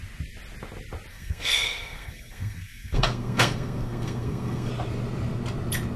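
A short, sharp breath about one and a half seconds in. Then a steady low hum sets in, with a few light clicks and knocks over it.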